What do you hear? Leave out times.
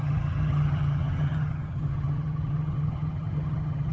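Triumph Thruxton R's parallel-twin engine running steadily while the motorcycle is ridden along, heard from on the bike.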